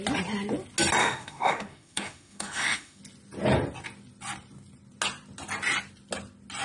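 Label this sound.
spoon stirring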